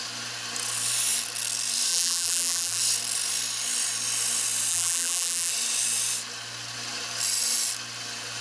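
Small benchtop belt sander running with a steady motor hum while a piece of sheet metal is pressed against the moving belt in passes: a long hissing grind starting about half a second in, then two shorter passes near the end with the bare motor hum in the gaps.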